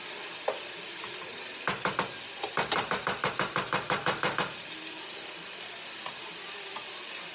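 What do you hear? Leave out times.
Chayote squash and onion sizzling in coconut oil in a large pan as they are stirred with wooden spoons.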